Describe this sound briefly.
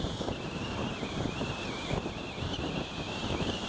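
Motorcycles and a car running along a road in a slow convoy: a dense steady engine and road noise.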